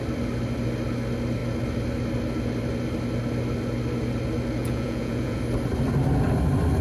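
Bryant gas furnace's draft inducer motor running with a steady hum while the hot-surface igniter heats. About five and a half seconds in, the burners light and a sudden, much louder rumbling rush of gas flame joins the hum.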